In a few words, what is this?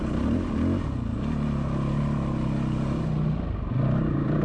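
dirt bike engine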